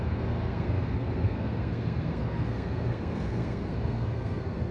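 Tokyo Metro 07 series train heard from inside the car, a steady low rumble of running noise as it moves along an underground station platform.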